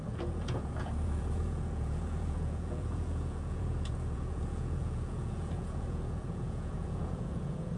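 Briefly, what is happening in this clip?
JCB 3DX backhoe loader's diesel engine running steadily under load while the backhoe bucket digs and scrapes earth and stones, with scattered sharp knocks.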